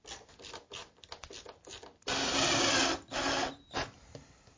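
Cordless impact driver driving a screw through an MDF base into a purpleheart runner: a run of about a second, then two short bursts as the screw seats. Before it, light clicks and knocks of handling the screw and tools.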